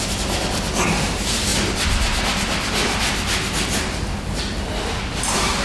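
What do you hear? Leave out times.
Scouring pad scrubbing the wet whitewall of a rubber tyre, a steady rubbing made of many quick strokes, as the blue protective film is scrubbed off the whitewall.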